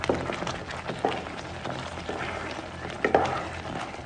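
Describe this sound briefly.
A spatula stirring chopped pineapple through thick, simmering payasam in a nonstick pan. It gives scattered soft knocks and scrapes against the pan, the first the loudest, over a faint steady hum.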